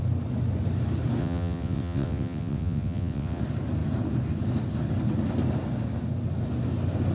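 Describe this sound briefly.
Wind-driven choppy sea water, with strong wind buffeting the phone's microphone as a steady low rumble and a few stronger gusts.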